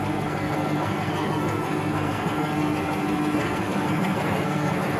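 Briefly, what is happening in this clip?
XY-OQ-7000K high-speed two-colour napkin paper machine running: a steady, dense mechanical clatter with a few constant hums, even throughout.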